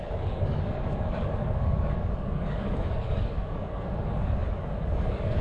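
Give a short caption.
Medium bus cab interior noise while driving at around 60 km/h: a steady low rumble of engine and road noise, with scattered light clicks and rattles from the cab.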